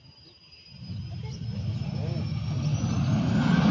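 Business jet's engines growing steadily louder as it rolls down the runway after landing, with a thin high whine that climbs in pitch near the end.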